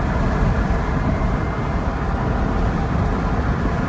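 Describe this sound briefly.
Steady road and engine noise inside a moving car's cabin.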